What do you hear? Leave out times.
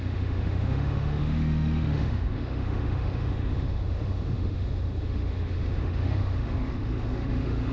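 Motorcycle engine running steadily while riding a dirt track.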